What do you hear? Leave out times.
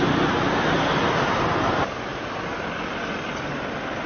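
Road traffic noise from a congested street of cars.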